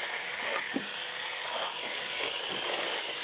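SeeSii 6-inch cordless mini chainsaw, battery electric, running steadily as its chain cuts small shoots off a tree trunk, with a few short clicks from the cutting.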